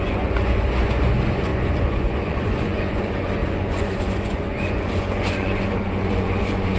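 Steady background hum with a constant low tone and even noise, like a running motor or nearby traffic.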